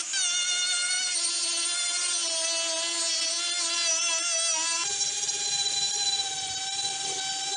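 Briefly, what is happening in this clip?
Handheld rotary tool with a small sanding drum grinding excess weld off a metal figurine's repaired tail. A few light handling knocks come first.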